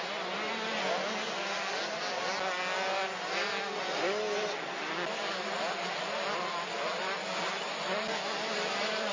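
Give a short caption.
Several motocross motorcycle engines running hard at once, their pitch rising and falling constantly as the riders rev up and shut off.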